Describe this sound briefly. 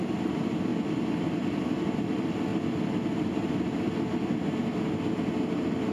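Steady in-flight cabin noise of a Boeing 767-300ER, the drone of its Rolls-Royce RB211 engines and the rush of air past the fuselage heard from a seat over the wing.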